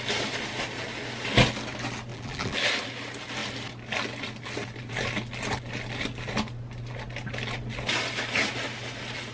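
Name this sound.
running water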